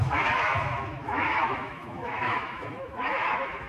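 Gorilla screaming angrily in harsh repeated bursts, about one a second, during an aggressive chase.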